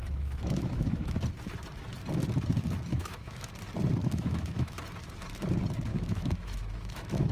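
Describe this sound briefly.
Heavy rain on a car heard from inside the cabin while driving.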